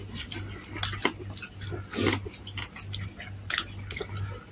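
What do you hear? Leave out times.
Close-up eating sounds: crispy fried chicken being torn apart by hand and chewed, with irregular crunchy clicks and crackles.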